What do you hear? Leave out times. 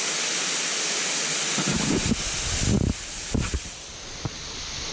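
Berry Creek Falls waterfall rushing.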